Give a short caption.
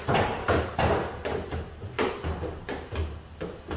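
Plastic squeegees swiped across wet paint protection film on a car bonnet, pushing the slip solution out from under it.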